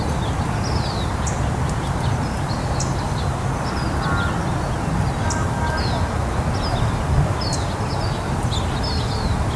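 Small birds chirping in short, falling notes, about one or two a second, over a steady low rumble.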